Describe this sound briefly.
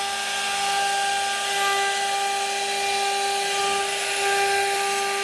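CNC router spindle carving a relief pattern into a wooden board: a steady, high whine from the spindle over the noise of the bit cutting through the wood.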